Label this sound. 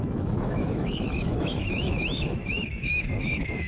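bird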